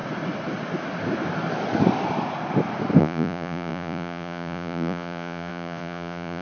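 Outdoor road noise: a vehicle engine running steadily with wind on the microphone, and a few short knocks between about two and three and a half seconds in.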